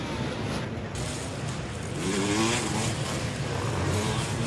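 Several dirt bike engines revving at once over a continuous rumble, one rising in pitch about two seconds in.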